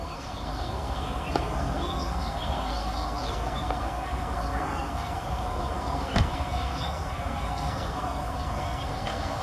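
Many short, high chirps from small songbirds over a steady low rumble, with a few sharp taps, the loudest about six seconds in, from a grey-headed woodpecker pecking at tree bark.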